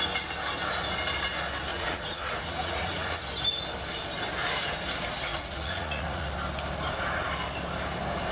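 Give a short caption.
Shantui SD22 crawler bulldozer at work: its steel tracks squeal and clank steadily over the diesel engine running as it pushes dirt and travels back and forth.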